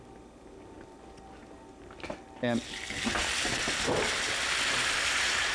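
Vinegar poured into hot bacon fat and sugar in a cast-iron skillet, setting off a loud hiss of sizzling about two and a half seconds in that swells and then holds steady.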